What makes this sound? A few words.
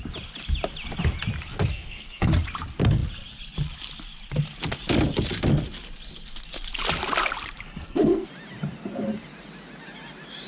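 fish splashing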